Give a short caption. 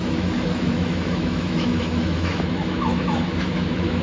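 A steady low mechanical hum made of several fixed tones.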